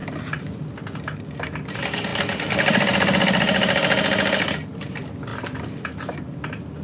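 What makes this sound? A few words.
sewing machine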